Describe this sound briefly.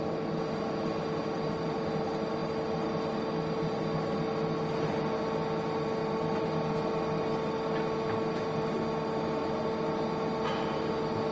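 Mazak Super QT 10 M CNC turning and milling centre switched on and running, giving a steady hum with a constant whine.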